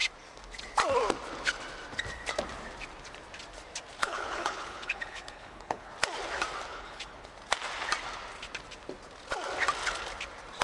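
Badminton rackets striking a shuttlecock in a fast doubles rally: sharp hits every second or two as one side smashes again and again and the other returns, with shoes squeaking on the court between hits.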